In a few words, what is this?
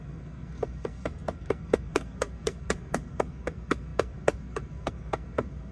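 mirror cap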